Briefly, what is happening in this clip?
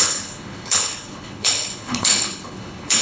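Hand-cranked winch ratchet clicking as the crank is turned.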